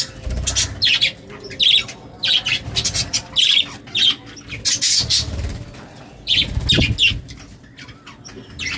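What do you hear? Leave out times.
A flock of budgerigars chirping and chattering, with wing flutters as birds hop and land between perches.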